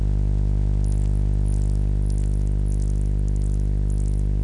Soundscapes > Indoors
016 Christmas glow ball 5
buzz, electric, electricity, hum, magnetic, piezo